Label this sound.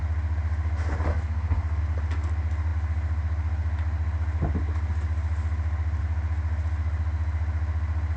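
hum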